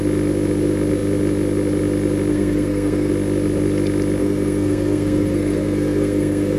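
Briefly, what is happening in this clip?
Steady electric hum of a pond pump feeding the bio-filter, heard through the water by a submerged camera: several fixed tones that never change.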